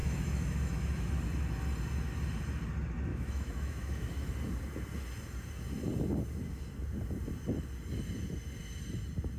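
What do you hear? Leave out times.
Loaded double-stack container freight train rolling past: a steady low rumble of locomotive and wagons.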